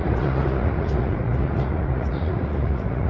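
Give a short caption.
Steady outdoor city noise, mostly a heavy low rumble with a hiss above it, with faint short high ticks scattered through it.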